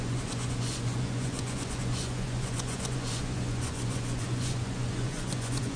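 Graphite pencil making short tick marks on paper along a ruler: a series of brief scratches roughly a second apart, over a low steady hum.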